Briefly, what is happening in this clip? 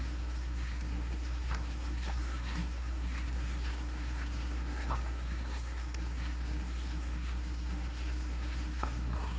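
Pool water trickling and lapping, with small irregular splashes and drips as raccoons drink and dip their paws at the water's edge. A steady low hum runs underneath.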